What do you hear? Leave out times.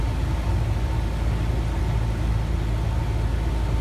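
Light aircraft's piston engine and propeller droning steadily, heard inside the cockpit while on approach to land.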